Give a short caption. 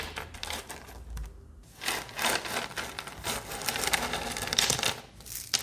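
Small decorative gravel pebbles clattering and clicking as they are tipped out and dropped into a clear plastic desktop aquarium, with a plastic bag crinkling. Irregular rattles and clicks, with a few longer stretches of rustling and pouring.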